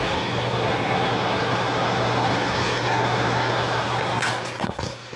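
Spectrafire electric fireplace space heater's fan running with a steady whoosh and low hum. About four and a half seconds in, a few sharp clicks come and the running noise drops away sharply.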